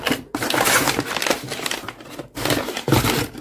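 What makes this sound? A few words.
packing paper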